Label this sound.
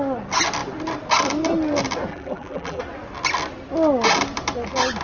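laughter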